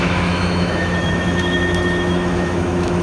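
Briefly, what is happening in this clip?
Steady mechanical hum of an underground light-rail station.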